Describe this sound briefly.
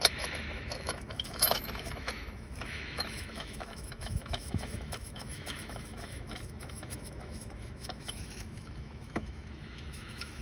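Metal hand tools clinking and clicking against the crankshaft pulley and its centre bolt as a pulley holding tool and socket are fitted and worked.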